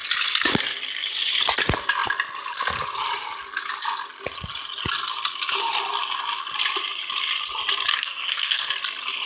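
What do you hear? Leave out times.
Water churning and swirling in a tall glass as a spinning tornado vortex, a steady splashy hiss, with frequent sharp clicks and knocks throughout.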